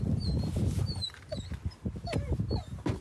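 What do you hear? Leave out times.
A dog whining and whimpering in short rising cries, over rumbling and knocking noise.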